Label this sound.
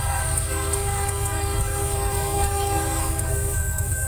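train horn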